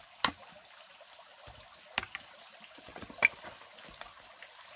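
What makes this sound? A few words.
wood striking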